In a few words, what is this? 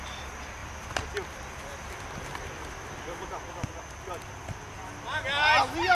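children shouting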